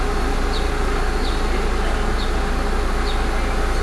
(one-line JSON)
{"title": "Beitou, Taipei - Construction", "date": "2013-07-01 15:01:00", "description": "Construction, Sony PCM D50 + Soundman OKM II", "latitude": "25.14", "longitude": "121.49", "altitude": "23", "timezone": "Asia/Taipei"}